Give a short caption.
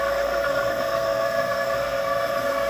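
Three-phase brushless motor driven by a high-voltage BLDC controller, spinning a Ford F-150 truck alternator under charging load.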